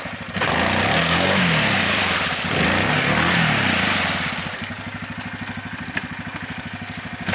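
Yamaha Kodiak 450 ATV's single-cylinder four-stroke engine revving in repeated surges, pitch rising and falling, as the quad sits stuck in thick, sticky mud with its wheels churning mud and water. It settles to a lower run in the middle and revs hard again near the end.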